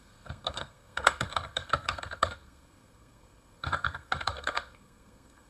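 Typing on a computer keyboard: three short runs of quick keystrokes with brief pauses between them.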